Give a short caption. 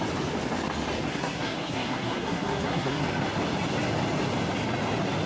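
Freight train wagons (tank cars and open wagons) rolling past close by, a steady rumble with wheels clacking over the rail joints.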